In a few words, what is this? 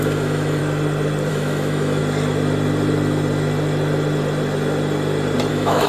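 overlock machine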